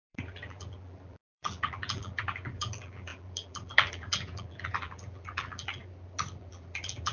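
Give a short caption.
Computer keyboard typing: faint, irregular key clicks over a low steady hum, heard through a video call's microphone.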